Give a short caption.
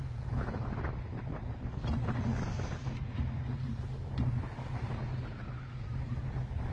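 Strong wind buffeting the microphone aboard a fishing boat at sea in rough weather, over a steady low rumble.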